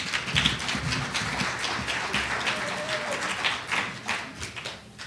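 Light, scattered applause from an audience: many quick, irregular claps that thin out near the end.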